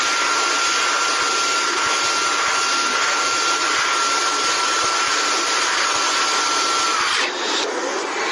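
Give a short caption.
Dyson Airblade dB hand dryer running at full power, played backwards: a loud, steady rush of air with a high steady whine.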